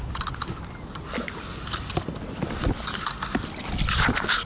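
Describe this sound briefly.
A small mirror carp being landed: irregular water sloshing and splashing around the landing net.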